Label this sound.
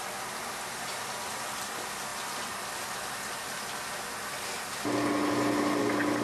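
electric motor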